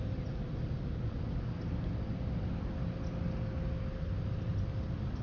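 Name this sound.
outdoor ambience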